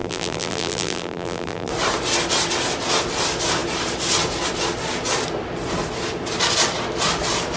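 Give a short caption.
Paintbrush scrubbing paint onto a stretched canvas.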